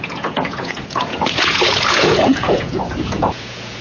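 A small largemouth bass being handled over lake water: knocks and clicks, then a splash of water about one and a half seconds in, as of the fish going back into the lake. Near the end the sound drops suddenly to a quiet steady background.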